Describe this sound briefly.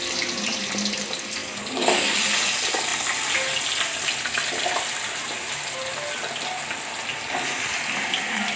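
Diced potatoes sizzling as they fry in hot refined vegetable oil in a karai.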